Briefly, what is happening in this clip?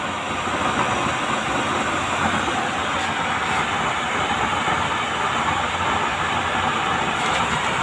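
Homemade used-oil burner running with its small electric blower forcing air into the burner pot.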